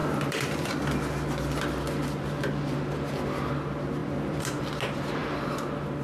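A disposable glove being pulled onto a hand: a few sharp snaps and clicks with light rustling, the loudest about half a second in and twice around four and a half seconds in, over a steady low hum.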